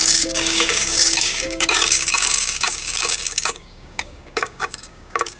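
Freshly roasted coffee beans pouring out of a small home drum roaster into a perforated aluminium cooling tray: a dense rattle of beans on metal that thins to scattered single clicks about three and a half seconds in.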